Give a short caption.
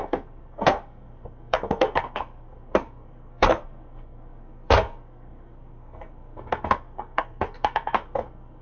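Cowboy boots stomping on a Tonka toy tow truck: a string of sharp, irregular knocks, often in quick clusters, as the toy cracks and pieces break off.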